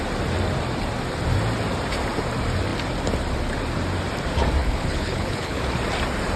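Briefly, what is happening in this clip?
Steady rush of a rocky creek's flowing water, with a low, uneven rumble underneath.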